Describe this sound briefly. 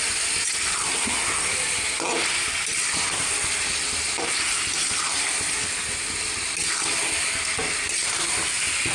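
Chicken pieces and potatoes sizzling in hot oil in a kadai as a spatula stirs them, with irregular scrapes and knocks against the pan. The meat is being fried down (kosha) in oil without water.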